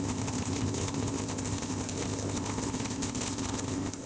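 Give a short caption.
Pro Stock Chevrolet Camaro's 500-cubic-inch naturally aspirated V8 running at the starting line, a loud, steady idle.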